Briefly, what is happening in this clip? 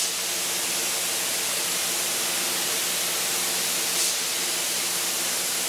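Gravity-feed spray gun hissing as it sprays epoxy primer onto a car hood.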